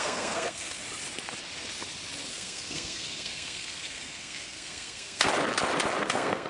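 A gas torch lighter hisses briefly as it lights the fuses of four Broekhoff Dynamite firecrackers. The fuses then sputter and hiss for about five seconds. About five seconds in, the firecrackers go off in several loud bangs in quick succession.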